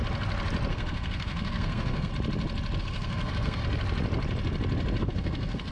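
Small outboard motor on a solo skiff running steadily.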